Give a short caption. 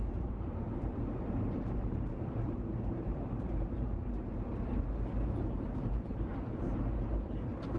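Steady rumble and hum of a moving funicular railway car, heard from inside as it runs along the rails.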